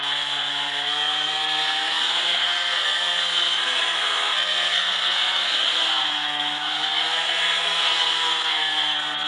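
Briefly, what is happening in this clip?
Polaris snowmobile engine running as the sled rides along a snowy trail.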